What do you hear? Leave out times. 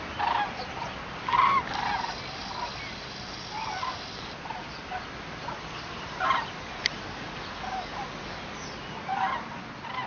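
A migrating flock of common cranes calling in flight, with many short calls coming at irregular intervals and overlapping, some nearer and louder than others.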